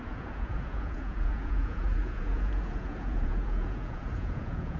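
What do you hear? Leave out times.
Road traffic on a city street: the low rumble of car and van engines and tyres.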